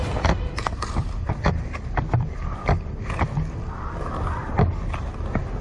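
Walking footsteps: irregular knocks about three a second over a steady low rumble on the microphone.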